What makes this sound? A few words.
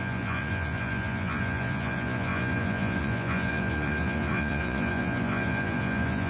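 level crossing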